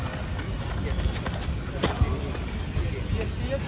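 Indistinct voices of a group of people talking over a steady low rumble, with a single sharp tap about two seconds in.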